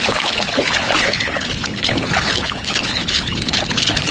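Hooked fish thrashing and splashing at the water's surface beside a boat, with irregular splashes and water sloshing against the hull.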